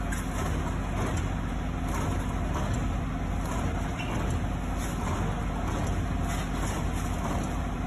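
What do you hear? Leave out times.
Sachet water filling and sealing machines running steadily: a constant low hum with an ongoing mechanical clatter. Plastic water sachets rustle as they are stuffed into a bag.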